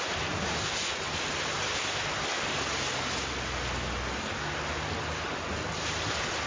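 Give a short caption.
Wind buffeting the microphone and choppy water rushing past a moving boat, with a low steady hum underneath.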